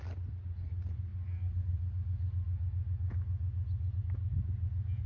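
Low, steady rumble of a distant diesel locomotive approaching on the line, slowly getting louder.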